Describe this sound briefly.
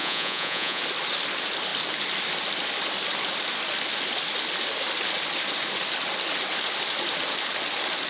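River water pouring and splashing over rocks in a short waterfall, heard close up: a loud, steady, hissing rush.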